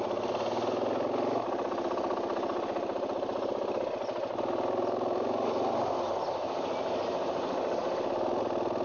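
KTM 500 dual-sport motorcycle's single-cylinder engine running steadily as the bike rides off at low speed, starting right at the beginning.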